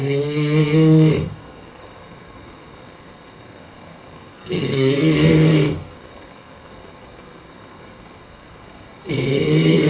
Sagres (Algarve)
Sagres. 2009/8/9. 9:08 a.m. Im trying to sleep with a snoring friend in the same room.